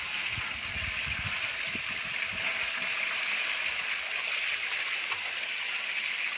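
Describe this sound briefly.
Gasoline trickling from a plastic gas can into a bucket of roofing tar, with small knocks of a wooden stirring stick.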